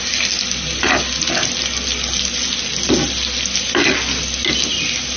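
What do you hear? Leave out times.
Chopped shallots, garlic and bird's eye chillies sizzling in hot oil in a nonstick frying pan.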